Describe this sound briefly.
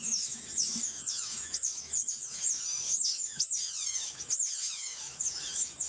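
Asian small-clawed otters squealing: a constant stream of shrill, high-pitched chirps and squeaks, many of them quick falling notes.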